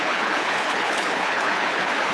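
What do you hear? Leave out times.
Steady, even rushing background noise with no change in level.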